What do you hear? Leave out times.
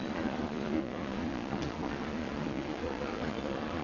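Escalator running, a steady mechanical rumble with a low hum, voices murmuring in the background.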